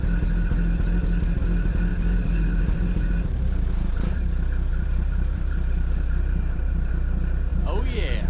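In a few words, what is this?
truck engine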